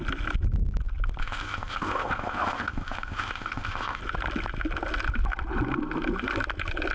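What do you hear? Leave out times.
Muffled underwater water noise picked up by a submerged camera: constant gurgling and a low rumble of water moving around it.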